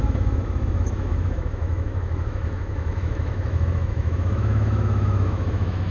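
Honda Transalp's V-twin engine running steadily while riding, with wind and road noise; the sound drops away near the end.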